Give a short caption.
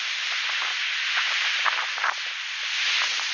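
Wind blowing through pine trees and scrub, a steady hiss of needles and branches rustling that swells and eases in gusts, with many small crackles and ticks.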